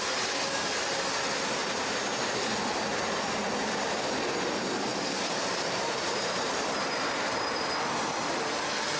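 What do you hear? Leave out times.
Three GE diesel locomotives at the rear of a freight train passing close by on a curve: a steady run of engine drone and wheel-on-rail noise, with some wheel squeal.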